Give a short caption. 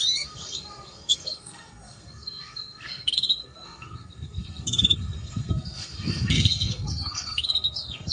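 Female canary calling 'cuit cuit': short, sharp, sweeping chirps at irregular intervals.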